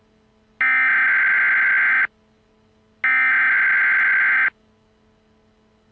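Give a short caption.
NOAA Weather Radio Emergency Alert System signal.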